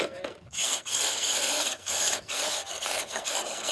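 Electric motor and geared drivetrain of a 1/10-scale Axial SCX10 II rock crawler running in repeated throttle bursts of about a second each, with a high whine running through each burst.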